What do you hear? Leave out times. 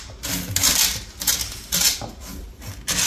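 Small coated aquarium gravel stones clicking and rattling against each other and the glass as hands push and smooth them across the bottom of the tank, in uneven clusters of clicks.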